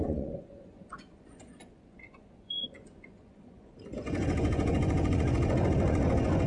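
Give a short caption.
Multi-needle commercial embroidery machine stitching at speed, a fast, even chatter.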